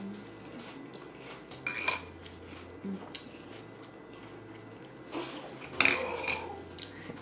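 Metal spoons clinking against a bowl: a few separate clinks, with the loudest about six seconds in.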